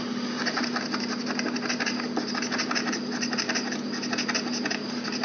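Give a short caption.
Scratch-off lottery ticket being scratched in three spells of quick, rapid strokes, faint over a steady low hum.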